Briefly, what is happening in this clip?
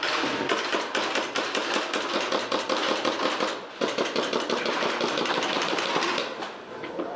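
Airsoft electric guns firing on full auto.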